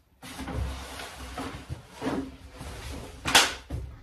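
White foam protective wrapping being pulled off a large RC model aircraft fuselage on a workbench: rustling and handling knocks, with one sharp, loud noise about three and a half seconds in.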